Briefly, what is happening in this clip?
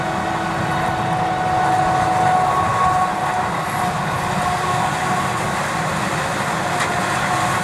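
Claas Jaguar 980 forage harvester running under load while chopping maize: a loud, steady machine noise with a high whine on top.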